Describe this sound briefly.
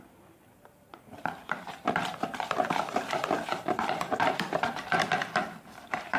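Wire whisk beating a flour-and-water batter in a plastic tub.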